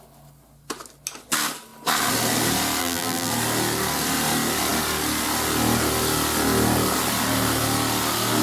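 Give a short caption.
Pneumatic air file (straight-line sander) with 40-grit paper sanding body filler.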